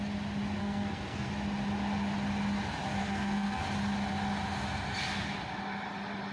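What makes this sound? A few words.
freight train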